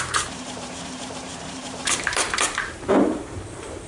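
Gloved hands handling a shop towel and rubbing it over a car door panel: scattered sharp clicks and rustles, with a cluster of clicks about two seconds in and a louder rub a little after three seconds.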